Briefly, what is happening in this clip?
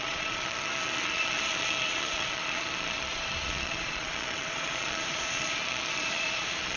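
Airbus A321neo's Pratt & Whitney PW1100G geared turbofan engines running steadily, a constant jet noise with a steady whining tone held throughout.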